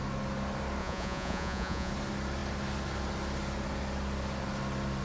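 Engine of a motorized outrigger boat running steadily while under way, a constant low drone with a hiss of wind and water over it.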